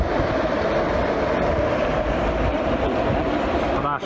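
Forest fire burning through conifer trees: a loud, steady rushing noise with a low rumble underneath.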